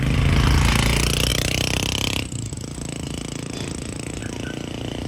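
A motor vehicle passing close by, its engine note and road noise loudest about a second in, then cut off abruptly about two and a half seconds in, leaving a steady, quieter background.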